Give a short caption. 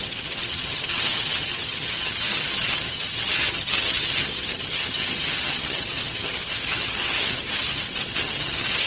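Very heavy rain pounding on a car's windshield and roof, heard from inside the car.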